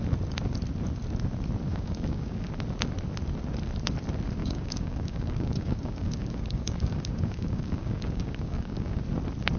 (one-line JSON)
{"title": "Lithuania, Stabulankiai, fireplace", "date": "2013-10-12 14:40:00", "description": "little fireplace at ancient heathen site", "latitude": "55.52", "longitude": "25.45", "altitude": "174", "timezone": "Europe/Vilnius"}